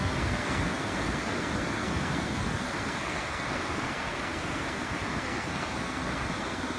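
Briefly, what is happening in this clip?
Steady rush of river water pouring over a rocky riffle, with some low wind rumble on the phone's microphone.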